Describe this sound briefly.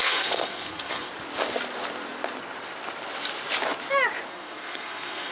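Footsteps on a bark-chip path, with scattered clicks, knocks and rustles of wooden garden canes and netting being carried and handled.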